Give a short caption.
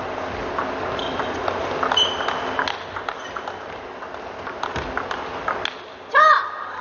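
Table tennis rallies: the ball clicks back and forth off the rackets and the table over the steady noise of a crowded hall.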